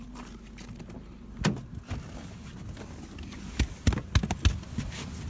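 A car engine idling with a low steady rumble, under a string of knocks and thuds as someone climbs into the car. The loudest thud, at the very end, fits the car door being shut.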